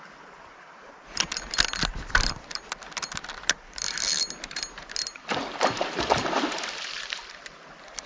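Fishing reel ratcheting and clicking in irregular bursts, starting about a second in, mixed with knocks from handling the rod, as a hooked salmon is played.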